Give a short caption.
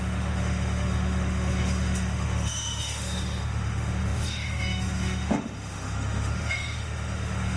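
Case Construction King backhoe loader's diesel engine running steadily under hydraulic load as its bucket tears into a garage's timber roof, with wood cracking and splintering.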